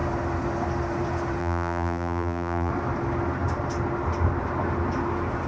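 Stationary grain thresher (patoz) running steadily while threshing, an even mechanical drone with a constant hum and low rumble, and a few faint ticks around the middle.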